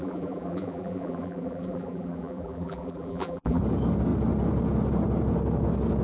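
Steady outdoor background hum, then a sudden cut about three and a half seconds in to a louder, steady low rumble on board the JR Miyajima ferry under way.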